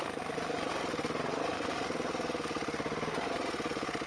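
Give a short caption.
Dirt bike engine running hard as it is ridden over a dirt track, its revs rising and falling with the throttle.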